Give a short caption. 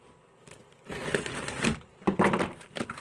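A cardboard box being cut open with a knife.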